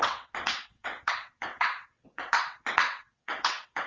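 Table tennis rally: a ping-pong ball bouncing on the table and struck back by paddles in quick alternation, a sharp click about four times a second.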